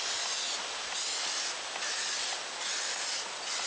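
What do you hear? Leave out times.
Aerosol can of clear spray sealer spraying onto a paper map.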